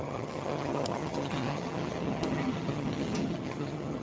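Siemens Nexas electric multiple unit running along the track, heard from inside the carriage: a steady rumble of wheels on rail that swells a little midway, with scattered sharp clicks from the wheels over the track.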